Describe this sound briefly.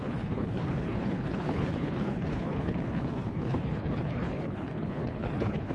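Wind buffeting the camera microphone: a steady, rumbling rush with no clear engine note in it.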